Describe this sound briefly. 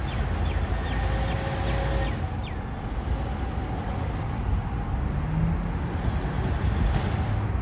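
Low, steady rumble of a 1967 Lincoln Continental's big V8 idling as the car creeps slowly onto the alignment rack.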